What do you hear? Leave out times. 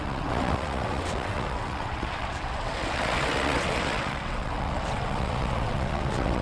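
Wind buffeting the microphone over small waves washing against a rocky shoreline.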